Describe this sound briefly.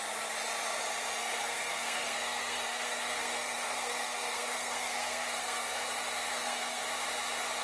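DoAll tool post grinder running at full speed with a steady motor whine and air rush from its coarse stone, while the stone is being dressed with a diamond-tip dresser.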